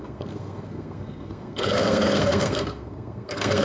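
Sewing machine stitching in two short runs: the first starts about two seconds in and lasts about a second, the second starts near the end.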